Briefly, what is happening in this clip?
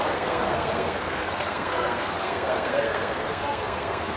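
Steady rain falling on a roof, an even hiss that holds without a break.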